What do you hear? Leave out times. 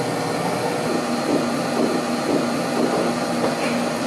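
Steady electrical machine hum from laboratory analysis equipment.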